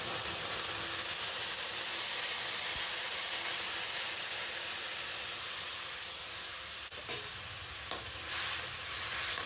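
Tomato purée sizzling in hot oil and cumin in a metal kadai, freshly poured in, the hiss slowly dying down as it settles. From about halfway, a metal slotted spoon stirs it, scraping and clinking against the pan.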